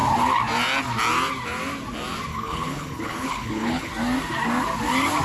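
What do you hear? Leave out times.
Red BMW E30 doing a donut burnout, its rear tyres spinning and squealing on the pavement while the engine is held at high revs.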